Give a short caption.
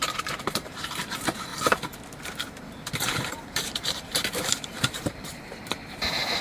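Split firewood being handled and fed into a stone-ringed cooking fire: scattered clicks, knocks and scrapes of wood against wood and stone.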